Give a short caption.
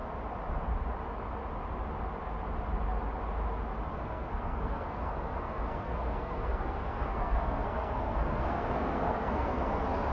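Steady road and traffic noise of a car driving through city streets, with a deep low rumble underneath.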